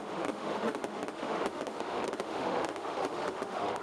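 Fireworks going off: a dense, irregular string of sharp cracks and pops, several a second.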